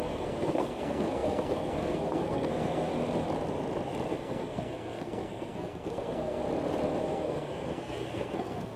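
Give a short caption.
Honda PCX 125 scooter's single-cylinder four-stroke engine running on the move, with wind rush on the rider's body-worn microphone.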